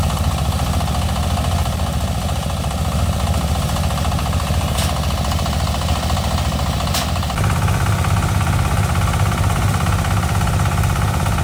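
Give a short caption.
An engine running steadily and loudly with a rapid knocking pulse.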